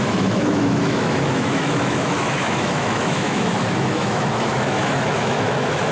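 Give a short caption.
A field of IMCA Northern SportMod race cars' V8 engines running hard on a dirt oval: a loud, steady blend of engine noise, with engine pitches rising and falling as the cars pass.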